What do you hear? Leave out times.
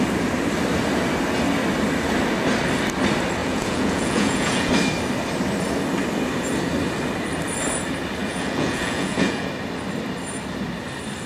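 Passenger coaches behind a steam locomotive rolling out of the station along the platform, wheels rumbling on the rails with brief high wheel squeals, the sound slowly fading as the train draws away.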